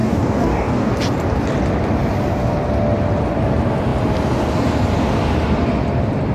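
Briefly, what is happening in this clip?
Low, steady rumble of a motor yacht's engines as it motors slowly out through the marina, mixed with wind on the microphone.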